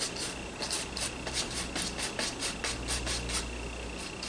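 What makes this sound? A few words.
paintbrush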